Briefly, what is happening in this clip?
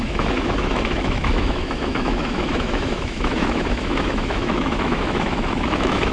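Mountain bike rattling down a rough dirt trail: a steady loud clatter of the bike and tyres over rocks and roots, with a few short squeaks.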